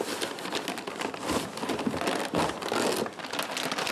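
Plastic packaging crinkling and rustling as hands rummage in a cardboard box and pull out a metallised anti-static bag, with a few louder rustles partway through.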